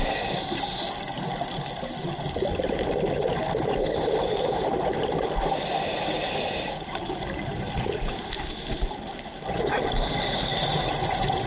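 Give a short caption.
Scuba diver breathing through a regulator underwater: a hiss on each inhale.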